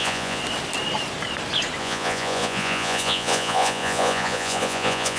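Caucasian shepherd puppies eating together from a metal bowl: chewing and lapping with scattered clicks and clinks against the bowl. Faint, high, thin chirps sound now and then.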